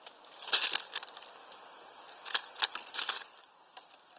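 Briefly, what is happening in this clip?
Small birds, a Eurasian nuthatch and a great tit, pecking at peanuts through a mesh feeder bag: irregular sharp taps.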